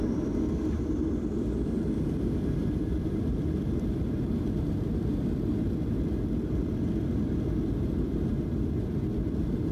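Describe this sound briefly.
Steady engine and rolling rumble inside the cabin of a Boeing 737-800 taxiing on its CFM56-7B engines.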